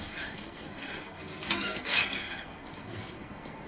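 A steel ladle and spatula scraping and knocking against a hot dosa tawa as rava dosa is cooked, over a steady hiss. The loudest knocks come about two seconds in.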